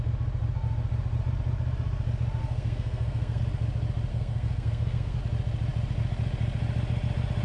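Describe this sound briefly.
1985 Honda VT250F Integra's 250 cc V-twin engine running steadily.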